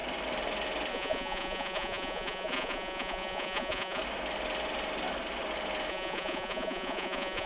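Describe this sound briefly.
Steady machine hum with an even hiss, unchanging throughout, with no distinct events.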